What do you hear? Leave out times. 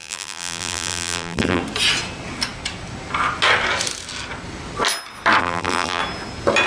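Irregular metal clinks, knocks and scrapes as loose bolts and stainless steel parts of a powder sampler are handled and set down on a tabletop during disassembly.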